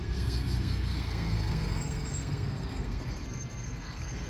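Low, steady rumble of a motor vehicle's engine running in the street, with a thin high tone joining about three seconds in.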